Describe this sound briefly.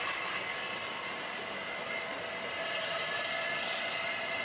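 Translohr rubber-tyred tram running, a steady high whine over a mechanical rattle.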